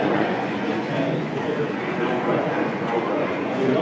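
Crowd chatter: many voices talking at once, a steady murmur with no single voice standing out.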